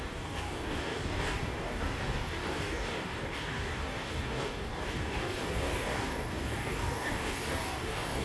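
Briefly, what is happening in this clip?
Empty flatcars of a slow freight train rolling across a bridge: a steady rumble and clatter of steel wheels on the rails.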